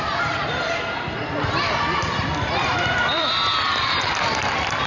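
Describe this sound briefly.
Indoor volleyball play in a large, echoing hall: athletic shoes squeaking on the court floor, the ball being struck, and players and spectators calling out.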